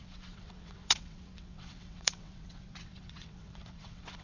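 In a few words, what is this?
sticks snapping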